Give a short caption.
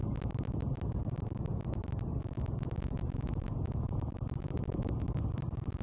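Motorcycle engine running steadily at road speed, with wind buffeting the microphone.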